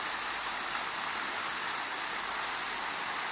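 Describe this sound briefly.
Fountain jets in a pond splashing steadily: a constant rush of falling water.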